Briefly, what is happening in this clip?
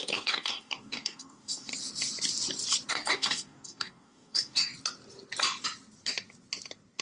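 Irregular metal clinks, taps and scrapes, with rustling, from gloved hands working an oil filter against the filter mount under a Honda VT1300 motorcycle engine. The new filter will not fit.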